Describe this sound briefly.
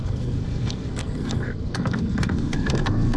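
A small fish splashing at the water's surface as it is reeled to the boat on a spinning rod, with short splashes and handling clatter over a steady low hum.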